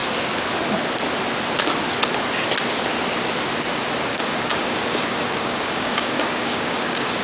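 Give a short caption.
Budgerigar eating seed.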